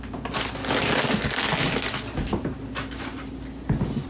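Plastic bag of frozen mixed vegetables crinkling as it is handled and emptied, loudest in the first two seconds, with a short knock near the end.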